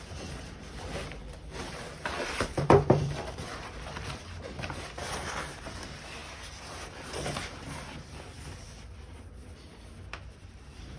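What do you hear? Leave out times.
Scattered rustling and small clicks of a black self-adhesive wallpaper sheet being handled and cut.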